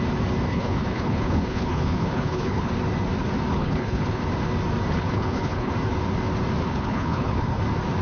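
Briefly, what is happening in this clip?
Heavy harvest machinery running steadily: a corn combine and a tracked tractor under load, a constant engine drone with faint steady whining tones.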